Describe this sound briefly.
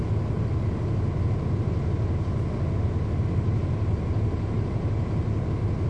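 Cummins ISL9 inline-six diesel of a 2010 NABI 40-SFW transit bus heard from inside the bus while under way, with its engine cooling fans running.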